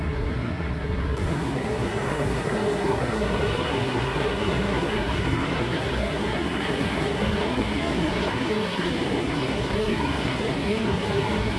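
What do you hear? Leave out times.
Diesel engines of parked fire trucks, a pumper and a ladder truck, idling: a steady low rumble with a held engine tone that shifts abruptly a few times.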